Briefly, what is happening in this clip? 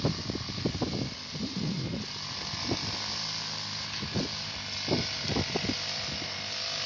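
Petrol brush cutter running steadily while cutting grass, its engine note wavering a little.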